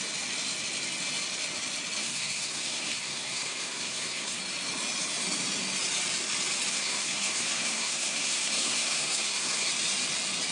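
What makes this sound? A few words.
torch flame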